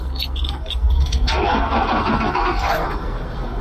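Toyota Land Cruiser 100 Series engine being started, faint, with a stretch of even, rhythmic cranking about one and a half seconds in.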